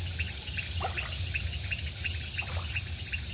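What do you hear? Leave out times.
Outdoor pond-bank ambience: insects trilling in a fast, even pulse, with a few short bird calls and a steady low rumble underneath.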